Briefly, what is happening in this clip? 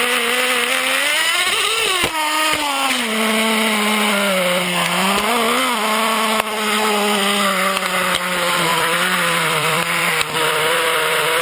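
Traxxas Revo 3.3 nitro RC truck's small two-stroke glow engine running close up.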